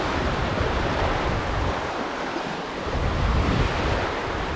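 Small waves breaking and washing over the sand in shallow surf, a steady rushing wash with wind rumbling on the microphone, the rumble strongest about three and a half seconds in.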